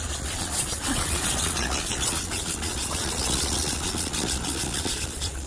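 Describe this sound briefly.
Light rustling and scratching of a nylon pop-up ball pit tent and its plastic balls as two Shih Tzu puppies scramble about in it, with a few small knocks.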